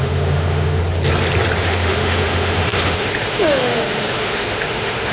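Small woodland stream trickling, with a low hum that stops about three seconds in. A single sharp click comes near the middle, followed by a brief falling, whistle-like sound.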